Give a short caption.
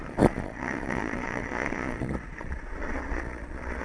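Snowboard sliding over snow, a steady rushing scrape mixed with wind on the microphone.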